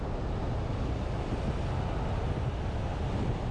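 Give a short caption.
Steady rushing road and wind noise of a vehicle driving at speed on a paved highway, heaviest in the low rumble.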